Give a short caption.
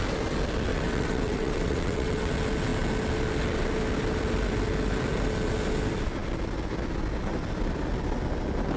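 Sport motorcycle engine running at highway speed under heavy wind rush, its steady drone creeping up in pitch as the bike gains speed.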